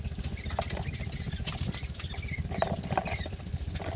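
Handling noise and footsteps from a hand-held camcorder being carried while walking, with a dense rustle and many small clicks and short squeaks.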